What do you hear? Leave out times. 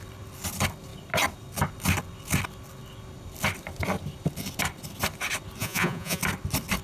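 Kitchen knife slicing a red onion on a wooden cutting board.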